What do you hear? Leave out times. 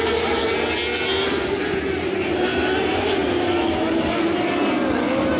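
A field of 600cc wingless micro sprint cars racing, their motorcycle-derived engines running at high revs. Several engine notes overlap, and their pitch rises and falls as the cars go down the straights and lift through the turns.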